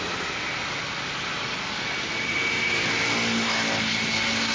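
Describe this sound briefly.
A motor vehicle passes by.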